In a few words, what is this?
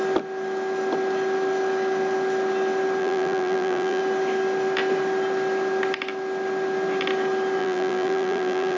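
hum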